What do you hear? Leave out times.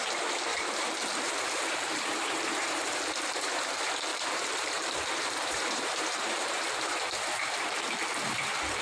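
Steady rain with a running forest stream, an even hiss of water with a few sharp drips or knocks.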